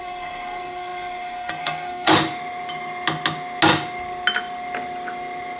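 Hammer striking a punch held against a steel camshaft, peening the low side of the shaft to straighten it: two sharp metallic blows about a second and a half apart, each with a short ring, among several lighter taps.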